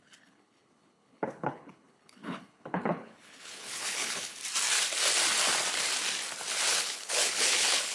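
Packing paper rustling and crumpling steadily as hands dig through it in a shipping box, after a few short knocks, like stones being set down on a wooden table, about one and a half to two and a half seconds in.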